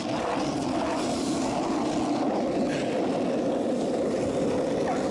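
Skateboard wheels rolling over rough asphalt: a loud, steady rumble.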